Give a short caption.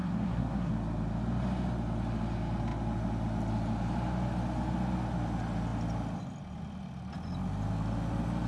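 JCB 3DX backhoe loader's diesel engine running steadily under load as its front bucket pushes soil and brush, growing gradually louder as the machine comes closer.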